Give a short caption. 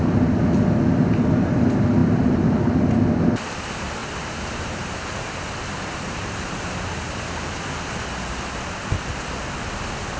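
Outdoor city street ambience.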